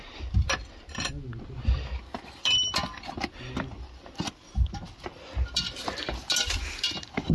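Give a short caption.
Hikers' footsteps scraping and knocking on rock.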